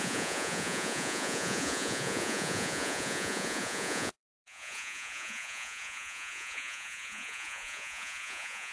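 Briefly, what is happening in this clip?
Floodwater of a swollen creek rushing and rippling as a steady wash of noise.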